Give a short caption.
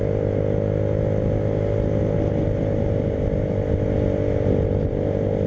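Motorcycle engine running steadily on the move, its pitch holding level with a few brief dips and shifts from throttle changes.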